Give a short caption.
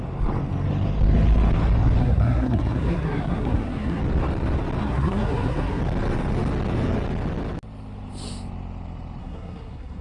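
Motorcycle ridden along a country road.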